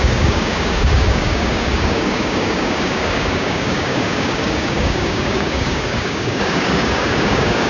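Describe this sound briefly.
Steady rush of a rocky mountain creek's running water.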